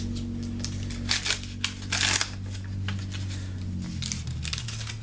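Cardboard and paper rustling with short tearing strokes as a pack of Bicycle playing cards is opened. The strongest strokes come about a second and a half and two seconds in, and again near the end. Under them runs a low steady hum that fades out about four to five seconds in.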